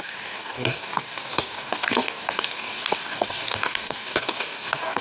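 A bare hand digging and breaking up clumps of damp soil, giving a string of irregular crackles and sharp clicks as clods are pulled apart and scraped aside.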